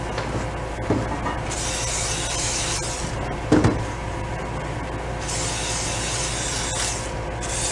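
Aerosol penetrating spray hissing in several bursts, each a second or two long, onto a seized rear wheel hub and chain to free them up. Between bursts the wheel rubs as it is worked by hand, with one short knock about three and a half seconds in.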